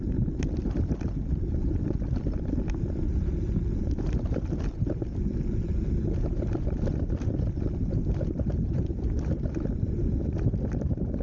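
Wind buffeting the microphone while a loaded bicycle rolls over a rough gravel road, with frequent small clicks and rattles from the tyres on loose stones and the bike's bags shaking.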